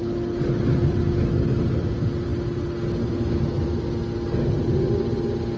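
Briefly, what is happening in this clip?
Electric motors and hydraulic pumps of a hydraulic metal baler running with a steady hum.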